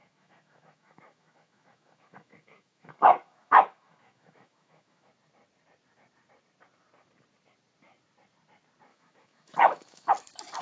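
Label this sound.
dog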